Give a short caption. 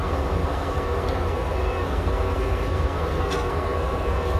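Soup at a rolling boil in a pan on an induction cooktop: steady bubbling over the cooktop's low fan hum and a steady high whine.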